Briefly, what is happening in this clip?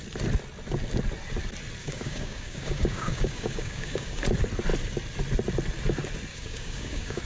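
Commencal Meta AM 29 mountain bike riding downhill on a dirt forest trail: tyres rolling over dry leaves and dirt, with frequent rattles and knocks from the bike over roots and bumps.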